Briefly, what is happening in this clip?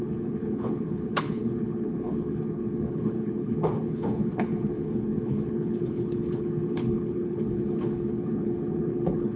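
Air fryer running: the steady hum of its fan, one constant tone over a low drone. Over it, a few sharp clicks and knocks of a knife and vegetable peeler being handled on a wooden cutting board.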